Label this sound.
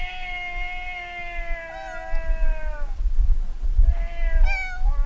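cat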